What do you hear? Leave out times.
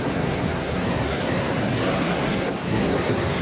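Ocean surf.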